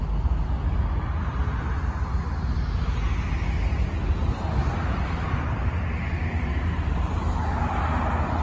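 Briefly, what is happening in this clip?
Road traffic: cars passing, swelling and fading a few times over a steady low rumble.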